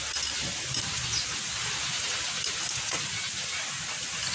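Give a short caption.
Scattered sharp metallic clicks and clinks of a wrench and the steel oil drain plug on the motorcycle's engine case as the plug is threaded back in and tightened, over a steady hiss.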